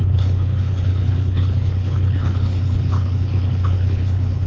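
Friesian horses' hooves splashing and squelching through shallow water and mud: a few faint, irregular steps, with a sharper knock near the end, over a steady low rumble.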